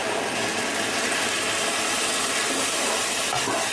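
Fresh tomato puree sizzling steadily as it is poured into hot butter, garlic and spices in a frying pan, with a spatula stirring it in near the end.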